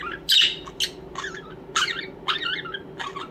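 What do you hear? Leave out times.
Pet budgerigar chatter: a continuous run of short, high chirps, squeaks and warbles, with a faint steady hum underneath.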